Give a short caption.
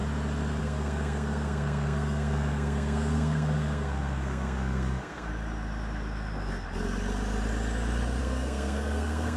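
Big turbocharged diesel engine of a large wheeled work machine pulling away under power.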